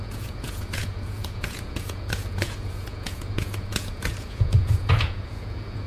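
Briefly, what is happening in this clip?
A deck of angel oracle cards being shuffled by hand.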